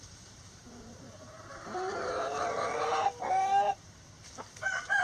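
Backyard chickens calling. A long drawn-out pitched call begins about one and a half seconds in and breaks into quick pulses at its end, and a second long call starts near the end.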